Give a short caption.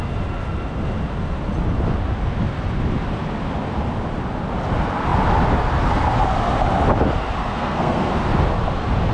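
Wind rumbling on the microphone while riding a bicycle through city traffic.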